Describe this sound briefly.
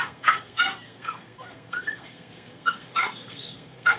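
Doberman puppy yipping in short, high cries.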